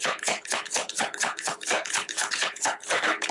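A deck of oracle cards being shuffled by hand, the cards slapping together in a fast, even run of crisp clicks at about six a second.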